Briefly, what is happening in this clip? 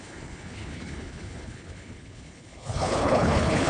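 Sea waves breaking on a sandy beach.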